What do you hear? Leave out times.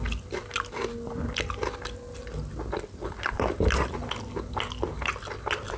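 Close-miked chewing of mouthfuls of curry-soaked rice and mutton, with many sharp, wet mouth clicks and smacks.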